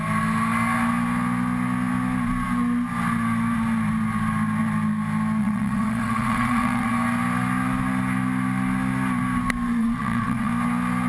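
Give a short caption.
Suzuki GSX-R sport bike's inline-four engine pulling along on the road, heard from on the bike. The engine note rises and falls with the throttle.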